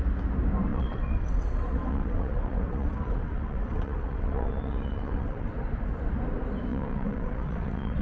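Steady rumble of road traffic, with a few short, faint bird chirps over it.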